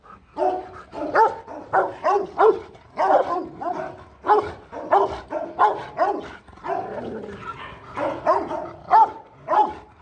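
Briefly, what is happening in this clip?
Two Rottweilers barking at each other in threat, deep barks fired in rapid volleys with brief lulls between them.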